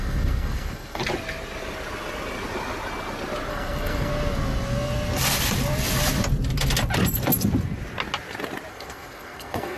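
Car cabin noise with a faint steady whine, then a burst of hiss and a run of sharp clicks with a loud knock about seven and a half seconds in, as a car door is opened and shut. Afterwards it is quieter, with scattered light clicks.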